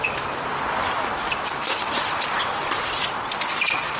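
Tennis ball struck by rackets in a doubles rally: two sharp pops about two seconds apart, with lighter ticks of ball bounces between them.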